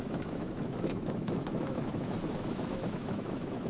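Small waves washing onto a beach with wind on the microphone, and a crowd's scattered voices underneath.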